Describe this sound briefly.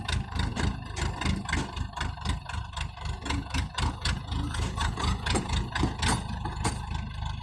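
Single-cylinder diesel engine of a homemade tracked farm carrier, hauling about fifty bags of rice, chugging hard in rapid even beats.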